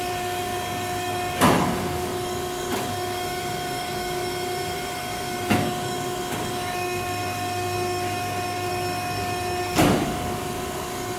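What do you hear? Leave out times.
Fully hydraulic DAVI four-roll plate bending machine running with no plate: a steady hum and whine from its drive.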